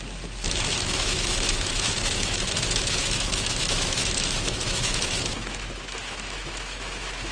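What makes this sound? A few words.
rain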